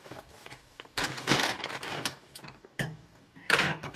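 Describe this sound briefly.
Plastic packaging and a bubble-wrap mailer being handled and crinkled, with many short clicks and knocks as items are set down on a counter and the mailer is cut open with kitchen scissors.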